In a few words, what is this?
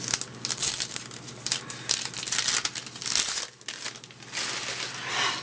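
card pack wrapper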